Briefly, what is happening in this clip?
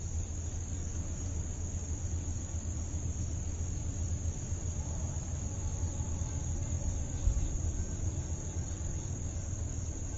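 Insects droning steadily in one high-pitched note, over a steady low rumble.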